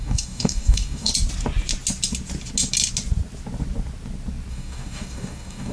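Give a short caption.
Charcoal being lit in a grill.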